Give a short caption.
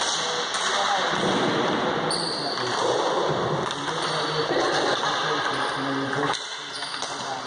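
Ball hockey play in a large sports hall: sharp clacks of sticks striking the ball and the floor, with players' shouts carrying around the hall.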